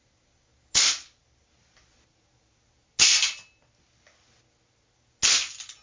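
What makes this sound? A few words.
air pistol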